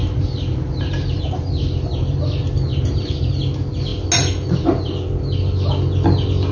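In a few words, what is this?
bird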